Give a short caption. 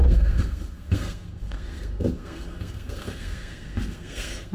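Handling noise from a handheld camera being swung around a room.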